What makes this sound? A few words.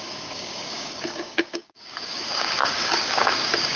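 insects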